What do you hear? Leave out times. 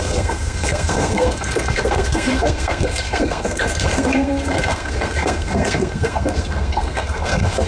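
Weimaraner puppies about two and a half weeks old nursing from their mother: faint wet suckling and smacking with rustling, and a couple of brief low whimpers.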